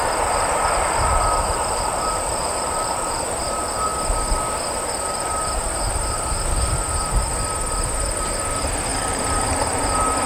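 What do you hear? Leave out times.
A steady chorus of insects chirping rapidly, over the low rumble of diesel locomotives.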